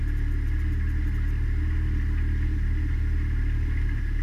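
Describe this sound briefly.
Mariner outboard motor running steadily, driving a small cruiser along at an even speed; a level drone that does not change.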